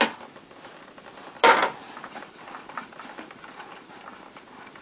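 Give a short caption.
White plastic sink drain pipes and siphon parts knocking and clicking as they are handled and pulled apart.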